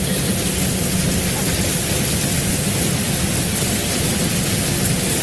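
A swarm of insects crawling over a body, heard as a loud, steady, dense hiss like heavy rain.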